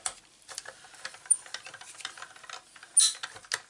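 Small hand-cranked die-cutting machine being cranked, the cutting-plate sandwich with a circle die rolling through its rollers with a run of small irregular clicks and creaks, and one louder sharp click a little after three seconds in.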